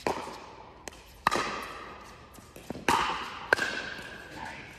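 Pickleball paddles hitting a plastic pickleball in a rally: about four sharp, hollow pops a second or so apart, each followed by a ringing echo in the hall. Between them come a couple of fainter ticks.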